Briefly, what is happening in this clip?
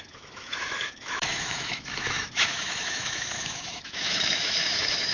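Turning tool cutting into wood spinning on a lathe: a scraping hiss with a high whine, breaking off and resuming abruptly many times.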